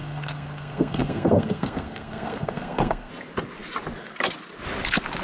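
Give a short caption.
Footsteps, knocks and brushing noises as someone crosses a wooden rail fence through grass and brush.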